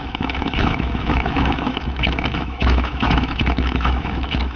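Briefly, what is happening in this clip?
Mountain bike descending a rocky, loose-stone trail: steady wind rush on the camera microphone with the tyres and frame rattling over the stones.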